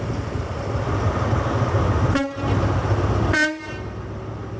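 Class 43 HST diesel power car sounding two short blasts on its horn, a lower note about two and a half seconds in and a slightly higher one a second later. Underneath is the low rumble of its engine.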